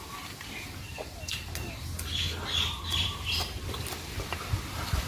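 Close-up eating sounds: chewing and crunching of fresh raw vegetables and grilled pork, with a scatter of sharp clicks and a short, low murmur of voice around the middle.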